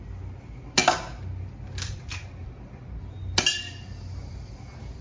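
Taurus PT92 airsoft pistol firing two shots about two and a half seconds apart, each a sharp crack, with two fainter clicks between them.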